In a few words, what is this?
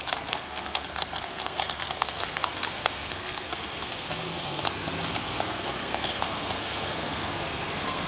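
horse hooves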